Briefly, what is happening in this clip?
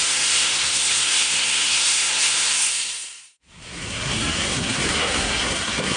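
Steady hiss of the mechanical stoker's steam jets blowing coal into the firebox of Pere Marquette 1225, a 2-8-4 Berkshire steam locomotive.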